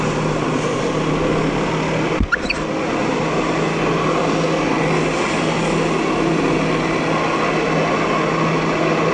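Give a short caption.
Jet ski engine running with a steady drone, its pump driving a flyboard through the hose.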